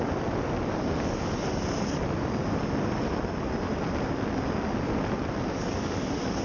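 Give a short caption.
Gas turbine of a 2000-plus horsepower 23-foot river racing jet boat running at speed: a loud, steady rush of turbine, water and wind noise, with a faint high whine that rises and falls slightly.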